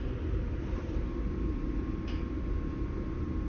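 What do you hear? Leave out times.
Computer cooling fan of a freshly assembled mining rig spinning steadily while the machine goes through its power-on self-test: a steady whirring hum with a faint, steady high tone over it.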